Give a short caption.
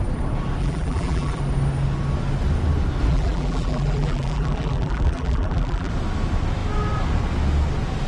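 Busy city street traffic: a steady low rumble of engines and tyres from passing vehicles, swelling and easing as they go by.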